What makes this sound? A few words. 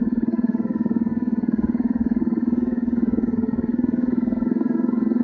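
ATV engine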